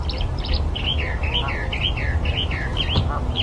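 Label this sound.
bird calls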